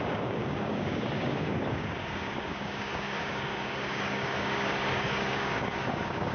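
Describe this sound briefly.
Wind rushing over the microphone and water noise from a small motorboat under way.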